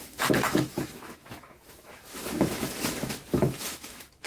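Clear plastic wrapping crinkling and rustling as it is pulled off a boxed grooming case and stuffed into a bin, in irregular loud bursts, the first about half a second in and more from about two and a half seconds.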